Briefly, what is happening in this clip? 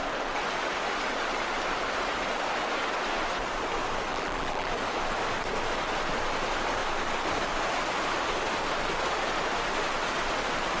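Fast, high-running stream rushing steadily, an even wash of water noise.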